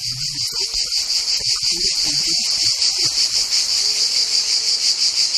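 Insects chirping: a high, evenly pulsing chorus of rapid chirps, several a second.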